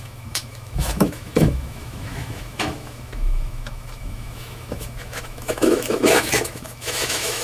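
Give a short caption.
Cardboard box and packaging being handled.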